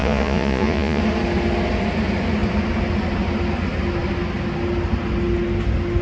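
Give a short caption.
Metrolink commuter train's bilevel passenger cars rolling past as the train pulls out.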